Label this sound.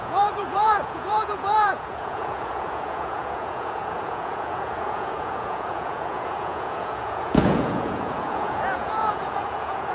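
crowd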